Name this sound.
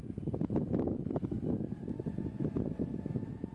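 wind, freight train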